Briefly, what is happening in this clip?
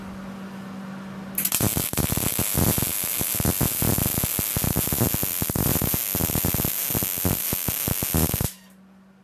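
Electric arc welding on a steel bracket.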